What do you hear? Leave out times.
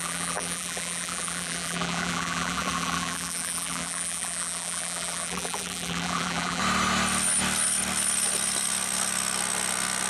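Corded electric hammer drill hammering into concrete, running almost without a break, with a few brief let-ups in loudness.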